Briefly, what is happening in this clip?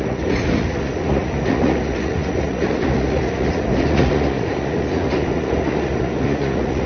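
R46 subway car running along the track, heard from inside the car: a steady rumble with irregular sharp knocks from the wheels and car body.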